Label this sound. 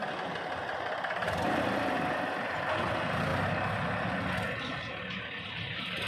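tractor engine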